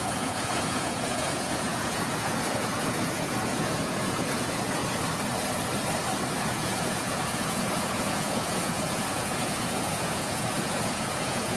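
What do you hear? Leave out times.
Corn sheller with a blower running: a loud, steady machine noise that holds unchanged throughout.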